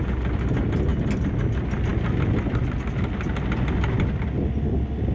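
Mini excavator's diesel engine running steadily while the machine swings a log held in its bucket, with rapid light clicking and clattering that stops about four seconds in.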